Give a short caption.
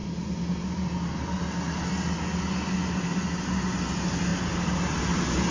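Heavy truck approaching and passing close by, its engine running with a steady low hum.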